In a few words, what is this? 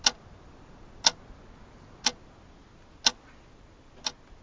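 clock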